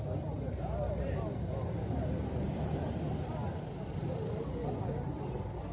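Voices of people talking among a crowd, over a steady low rumble.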